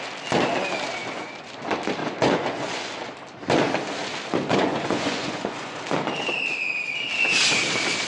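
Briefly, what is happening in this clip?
Fireworks and firecrackers going off all around in a dense, continuous run of sharp bangs and crackles. Short whistles falling in pitch come through several times.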